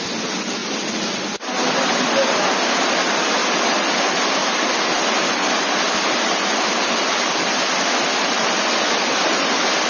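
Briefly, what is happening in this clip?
Heavy rain pouring down steadily as a dense, even hiss.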